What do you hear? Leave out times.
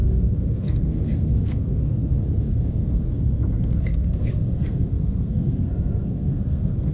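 Wind buffeting the microphone as a steady low rumble, with a few faint, short high ticks in small clusters now and then.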